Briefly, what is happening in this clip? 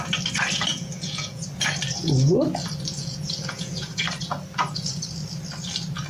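Small scattered drips and ticks as artichokes are lifted with metal tongs out of a pot of warm confit oil: oil dripping back into the pot and the tongs tapping against pot and plate.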